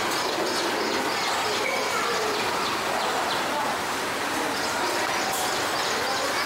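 Outdoor ambience: a steady hiss with scattered faint bird chirps and a few light ticks.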